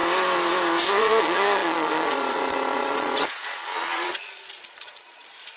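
Forklift engine running, its pitch rising and wavering as it revs. It stops abruptly about three seconds in, leaving faint clacks of split wood being stacked.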